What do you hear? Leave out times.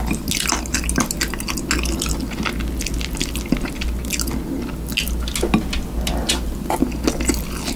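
Close-miked eating of spicy marinated raw crab (yangnyeom-gejang): wet chewing broken by many sharp crunches and cracks as the crab shell and legs are bitten.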